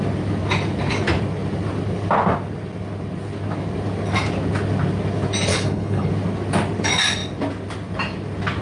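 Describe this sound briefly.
Indesit IDC8T3 condenser tumble dryer running mid-cycle: a steady motor-and-fan hum with irregular clinks and knocks as the load tumbles in the drum.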